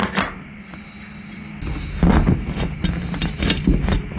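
Hands fitting nuts and bolts onto a copper busbar and its insulator standoffs, very close to the microphone: a few small clicks, a quieter moment, then from about two seconds in a busier run of clicks and knocks with rubbing handling noise underneath.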